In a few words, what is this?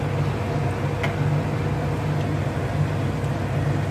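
kitchen hum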